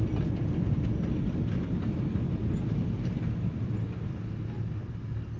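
Small excursion train, a Fairmont A6 motor car pulling open passenger cars, rolling past on jointed track: a steady low engine and wheel rumble with scattered wheel clicks, fading as it moves away.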